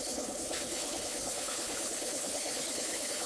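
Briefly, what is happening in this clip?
Gas cutting torch hissing as it cuts around a motorcycle muffler's shell.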